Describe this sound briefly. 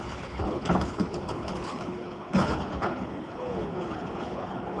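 Arrow suspended roller coaster train running along its steel track.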